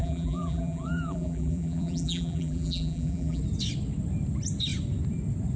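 Birds calling outdoors: a few short arched calls at first, then from about two seconds in a series of high, sweeping chirps, over a steady low background rumble.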